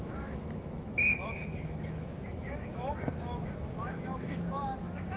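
Distant shouting and calling from lacrosse players and people on the sideline, carried across an open field. About a second in comes one sharp, loud crack, followed by a brief high tone.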